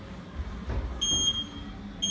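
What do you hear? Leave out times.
Gym wall timer's countdown beeps.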